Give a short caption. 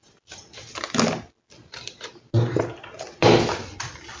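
Paper craft pieces being handled and pressed down during gluing.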